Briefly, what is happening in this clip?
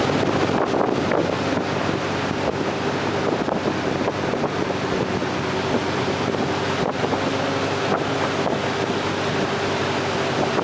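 Tow boat's engine running steadily at speed, a constant drone, under heavy wind buffeting on the microphone and the rush of the boat's wake.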